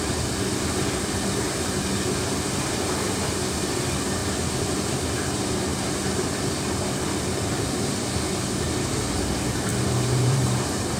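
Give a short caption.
Steady background hiss.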